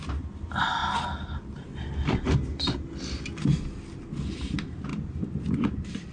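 Paper scraps rustling and being shuffled as they are handled, with scattered light clicks and one sharp click a little under three and a half seconds in.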